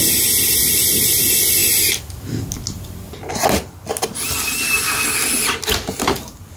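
Sequre ES126 electric screwdriver's small motor running as it drives screws, in two runs of about two seconds each with a steady high whine. A sharp click sounds between them.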